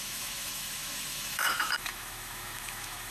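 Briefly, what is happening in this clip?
Kitchen cooking sounds: batter being scraped from a plastic bowl.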